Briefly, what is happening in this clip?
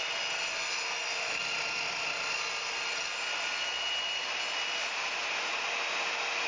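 Evolution R210SMS+ sliding mitre saw. First a few knocks and clatter as work is set against the fence.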